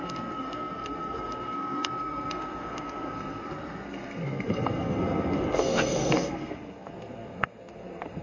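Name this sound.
scuba bubbles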